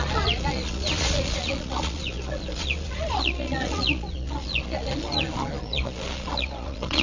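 Chickens: chicks peeping in a steady run of short falling chirps, about two a second, with a hen clucking lower down now and then.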